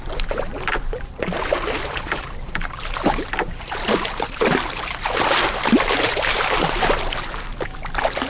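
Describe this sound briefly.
Hooked fish thrashing at the water's surface: repeated irregular splashes and sloshing water.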